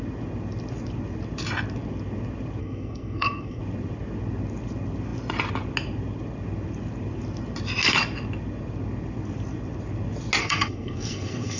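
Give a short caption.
Wire whisk mixing flour into pancake batter in a glass bowl.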